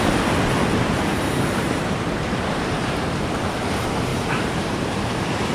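Ocean surf washing in over a rocky shore: a steady rush of breaking water.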